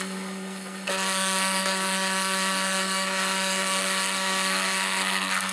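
Canon i-SENSYS FAX-L390 laser fax copying a page: a steady hum, then about half a second in its document-feed motor starts a loud, even whirring whine for about four and a half seconds as the sheet is pulled through the feeder, before dropping back to the hum. A click near the end.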